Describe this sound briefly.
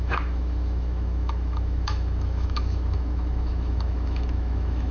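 Light scattered clicks and taps of a small screwdriver and wire ends being worked into the plastic screw-terminal block of a temperature controller, with a couple of sharper clicks, over a steady low hum.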